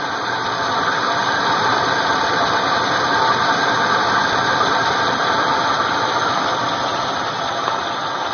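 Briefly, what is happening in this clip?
2003 Chevrolet Silverado 1500 pickup engine idling steadily with the hood open.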